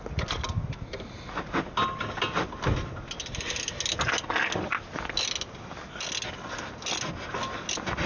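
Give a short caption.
Hand ratchet clicking in quick runs as a hex bit on an extension turns the front brake caliper guide bolt of a VW Golf Mk5.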